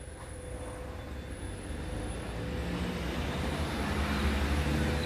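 Engine rumble of a passing motor vehicle, growing steadily louder and loudest near the end.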